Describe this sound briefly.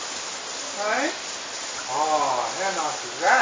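Aviary misting nozzles spraying with a steady high hiss, while pet parrots give short warbling, pitch-bending squawks and chatter now and then.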